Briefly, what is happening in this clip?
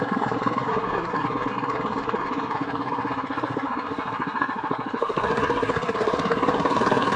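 A 79cc Predator single-cylinder four-stroke engine on a motorized bike runs steadily under throttle while riding.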